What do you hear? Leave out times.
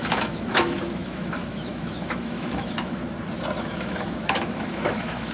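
JCB 3DX backhoe loader's diesel engine running steadily while the backhoe bucket digs into soil.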